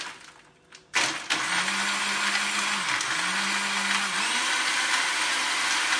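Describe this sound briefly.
Countertop blender running, its motor blending ice, pawpaw, yoghurt and water into a smoothie.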